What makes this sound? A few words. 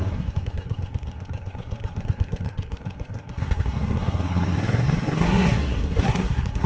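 motorcycle engine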